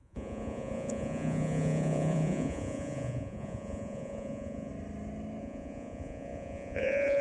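A car accelerating away down the road: its engine note climbs, then drops and fades as it pulls off. Near the end a loud, steady, horn-like tone sounds for about a second and cuts off sharply.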